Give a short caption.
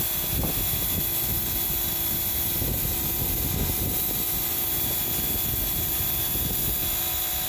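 Pressure washer running steadily, its jet spraying grime off a weathered wooden boarding step, with the engine-like drone of the machine under the hiss of the spray.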